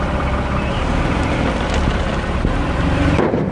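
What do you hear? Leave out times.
Car tyre rolling slowly over small objects, crushing them with a series of sharp cracks and crunches over a low engine rumble.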